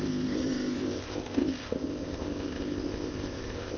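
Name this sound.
dirt bike engine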